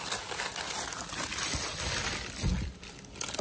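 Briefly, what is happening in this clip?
Bubble wrap and plastic packaging crinkling and rustling as it is handled and unwrapped.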